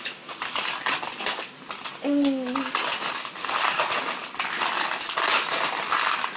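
A hand rummaging inside a Bertie Bott's Every Flavour Beans box gives an irregular crinkling and rustling of the packaging as a bean is picked out. A child's voice makes a brief sound about two and a half seconds in.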